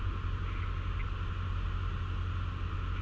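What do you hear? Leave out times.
Cessna 152's four-cylinder Lycoming engine and propeller droning steadily, heard from inside the cockpit on approach to land.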